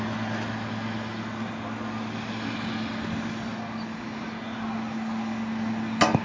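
Steady low hum over even outdoor background noise, with one sharp knock near the end.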